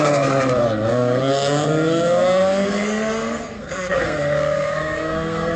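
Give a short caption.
Drag-racing cars accelerating hard at full throttle off the line.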